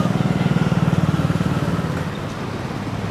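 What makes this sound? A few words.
motorcycle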